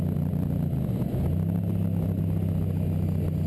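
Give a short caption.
Motorcycle engine running hard at high, fairly steady revs.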